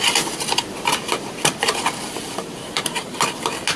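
Handled paper: irregular short, crisp clicks and rustles as fingers open and fold the flap of a small paper pocket in a handmade journal.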